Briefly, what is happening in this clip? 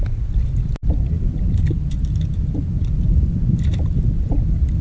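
Steady low rumble of wind buffeting the microphone.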